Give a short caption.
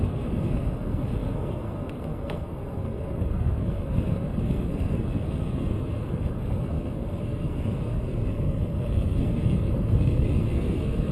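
Wind rumbling on the microphone of a camera riding on a moving bicycle, mixed with road and tyre noise.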